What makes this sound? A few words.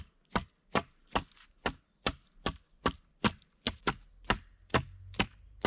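hatchet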